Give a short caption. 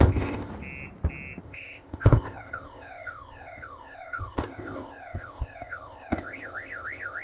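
A car alarm siren cycling through its tones: a fast warble.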